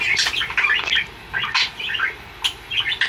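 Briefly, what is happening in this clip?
Budgerigar with a missing upper beak chattering softly: runs of quick, high chirps and warbles broken by short pauses.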